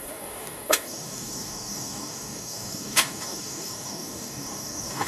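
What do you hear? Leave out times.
Sharp plastic clicks of a motorcycle smartphone holder being handled and snapped into place: three clicks.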